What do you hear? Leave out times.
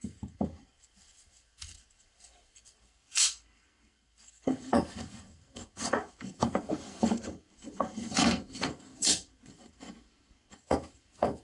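Handling and assembly sounds: irregular clicks, knocks and rubbing of small parts being worked by hand.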